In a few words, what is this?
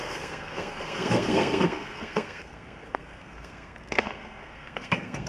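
snowboard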